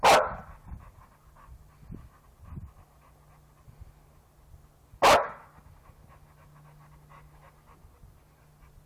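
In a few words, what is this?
dog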